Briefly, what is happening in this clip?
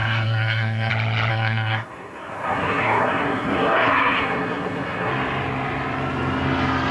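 WWII fighter aircraft piston engines droning steadily, with a pitch sliding down as a fighter dives.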